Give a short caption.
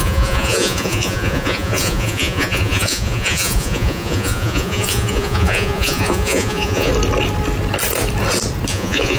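Close-miked eating sounds: biting and chewing pieces of spicy pork in chili oil, with many sharp mouth clicks.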